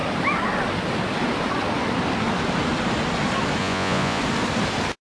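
Mountain stream rushing and splashing as it cascades over rocks at the top of a waterfall, a steady loud rush that cuts off abruptly near the end.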